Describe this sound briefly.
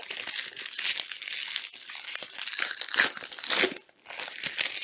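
Panini Prizm trading-card pack wrappers crinkling and tearing as packs are opened. The crackle is continuous, with a few brief pauses.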